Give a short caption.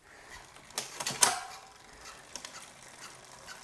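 Bicycle drivetrain being handled and turned while the chain is shifted onto the big chainring: scattered clicks and knocks.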